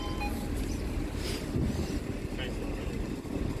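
Level crossing's two-tone audible warning alarm sounding in alternating notes, stopping less than a second in, after which a steady low rumble remains.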